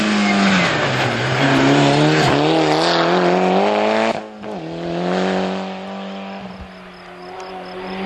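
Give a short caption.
Mitsubishi Lancer rally car's engine driven hard.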